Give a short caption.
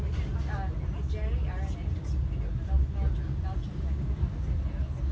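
Steady low rumble of a KTMB Shuttle Tebrau train running, heard from inside the passenger coach, with passengers talking under it.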